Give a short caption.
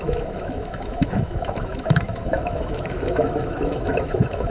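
Underwater recording through a GoPro housing: a scuba diver's exhaled bubbles gurgling and rushing.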